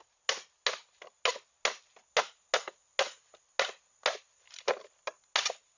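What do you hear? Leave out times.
A blade chopping into green bamboo poles. Two single knocks come first.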